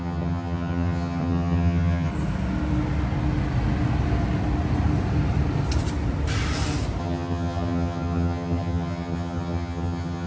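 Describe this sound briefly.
CSX freight train passing.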